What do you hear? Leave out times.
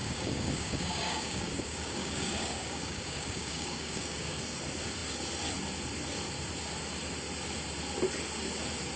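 Automatic coach washing plant at work on passing railway coaches: a steady rush of water spray hissing and rotating brushes scrubbing the coach sides, over the rumble of the train.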